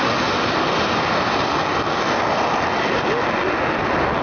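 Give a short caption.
Twin Snecma M88 turbofans of a Rafale Marine at full power during and after its catapult launch: a loud, steady jet roar.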